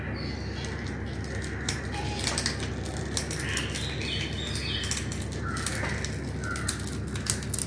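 Hand-turned metal screw-type idiyappam press squeezing rice-flour dough into strings: scattered light clicks and creaks from the handle and screw, over a steady low hum.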